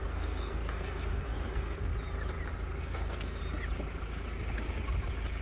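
A large flock of Kadaknath chickens making scattered short clucks and chirps over a steady low rumble.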